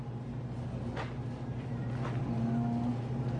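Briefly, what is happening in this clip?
Steady low mechanical hum of a supermarket freezer case, with a few sharp clicks.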